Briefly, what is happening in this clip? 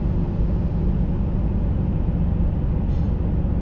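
Steady low rumble of a vehicle on the move, with no distinct events.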